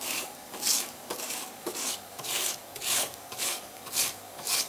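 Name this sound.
pastry brush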